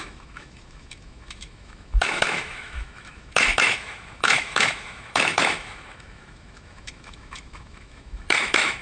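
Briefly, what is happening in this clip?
Pistol shots from a Limited-division competition pistol, fired mostly in quick pairs in three strings.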